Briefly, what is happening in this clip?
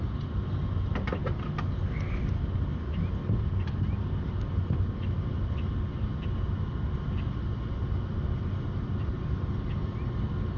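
Steady low rumble, like a motor or passing traffic.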